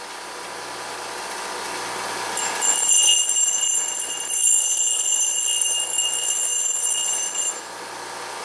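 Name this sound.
bench grinder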